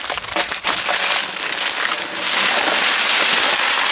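Dry concrete mix pouring from a paper bag into a cardboard tube form: a rushing hiss that builds from about one and a half seconds in and stays loud. Before it come a few crinkles and knocks of the paper bag being handled.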